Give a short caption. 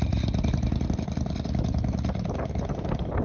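A 93-cubic-inch S&S Panhead V-twin chopper engine runs with an uneven, pulsing beat and blips of the throttle.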